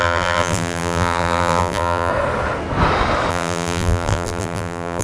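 A rock climber breathing hard under strain, with about three forceful, noisy breaths in the first three seconds; a couple of sharp clicks near the end.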